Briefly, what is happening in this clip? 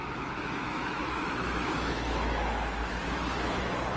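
Road traffic: cars driving past on the street, their engine and tyre noise swelling and fading as each passes.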